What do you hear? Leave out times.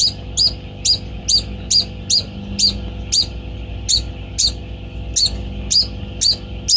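Pet degus squealing to beg for food.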